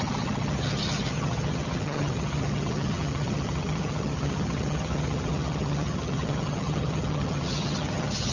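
Homemade circular table saw with a large toothed steel blade ripping trembesi (rain tree) timber; its drive motor runs steadily with a fast, even beat. A cutting hiss rises at the start and again near the end as wood is pushed through the blade.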